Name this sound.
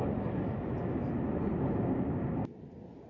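jet aircraft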